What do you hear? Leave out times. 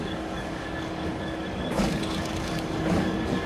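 Class 66 diesel locomotive's two-stroke EMD V12 engine running as it draws up close and passes, growing steadily louder.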